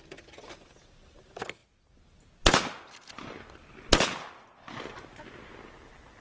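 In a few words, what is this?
shotgun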